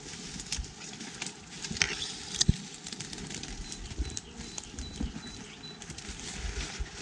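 Dry twigs, branches and leaf litter crackling and snapping as woodland debris is trodden on and handled, irregular clicks over rustling, with one sharper snap nearly three seconds in.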